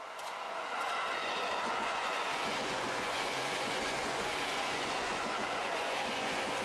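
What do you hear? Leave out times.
Seibu 10000 series limited express train passing close by, wheels clicking over the rail joints.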